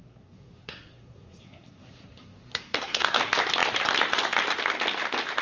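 A small audience applauding, the clapping starting about three seconds in after a quiet pause broken by a single sharp click about a second in.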